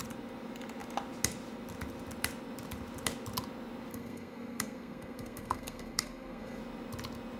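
Computer keyboard keystrokes typed irregularly, single sharp clicks with gaps between them, over a steady low hum.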